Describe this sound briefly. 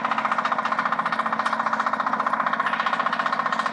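Two-wheel walking tractor's engine running steadily with a hard, knocking chug as it pulls a plough through a potato row to lift the potatoes.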